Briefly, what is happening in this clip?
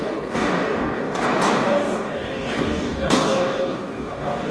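Tennis ball struck by rackets and bouncing on an indoor court.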